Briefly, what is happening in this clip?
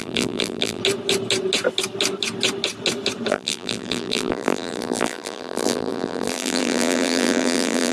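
Chef's knife cutting rolled, floured noodle dough into thin strips on a wooden board.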